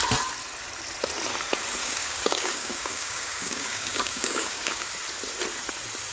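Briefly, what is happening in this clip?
Rice field crab and long beans stir-frying in a hot pan: steady sizzling with the clicks and scrapes of a spatula stirring.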